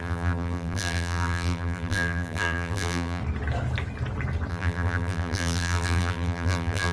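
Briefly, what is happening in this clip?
A metal spatula and fish pieces clanking and scraping in a metal kadai over a steady bubbling simmer of curry, with several sharp clinks.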